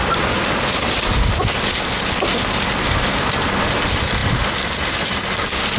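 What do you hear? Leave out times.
Dry leaf litter and bamboo foliage rustling and crackling steadily, with scattered sharper clicks, as the puppies scamper and root through it.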